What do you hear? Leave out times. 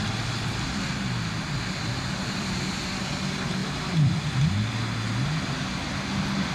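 Engines of several racing jet skis, their whine rising and falling in pitch as the riders throttle through the turns.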